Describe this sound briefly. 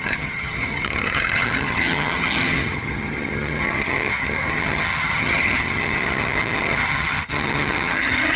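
KTM enduro motorcycle engine running, heard from the rider's helmet: first a low, steady run with a few sharp knocks.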